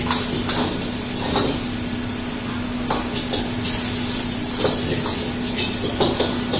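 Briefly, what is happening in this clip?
Wok stir-frying over a high gas burner: steady sizzling and burner hiss, with a metal ladle clanking and scraping against the wok.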